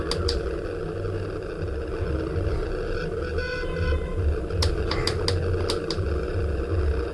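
Small push-button switch clicking as it is pressed and released to key Morse code on a homemade QRP CW transmitter: a group of about four sharp clicks near the start and a group of about six a little past halfway. A steady low hum runs underneath.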